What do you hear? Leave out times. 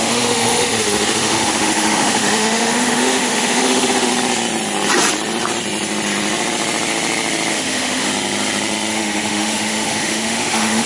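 Cison inline four-cylinder four-stroke OHV model engine in an RC crawler running, its pitch wandering as the throttle is worked.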